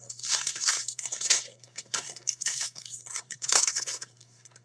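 Foil wrapper of a trading card pack being torn open and crinkled by hand: a run of ripping and crinkling that lasts about four seconds.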